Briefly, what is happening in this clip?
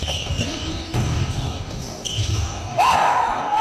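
Basketball play on a court: the ball thumping as it is dribbled.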